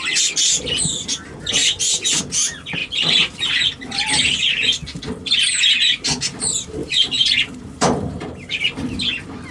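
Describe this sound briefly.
Quaker parrot (monk parakeet) chattering in rapid, scratchy chirps and squeaks, broken by a few short lower calls, one of them dropping in pitch.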